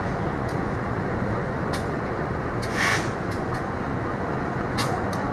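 Passenger train coaches rolling into a station, a steady rumble of wheels on rail with a few sharp clacks and a short hiss about two and a half seconds in.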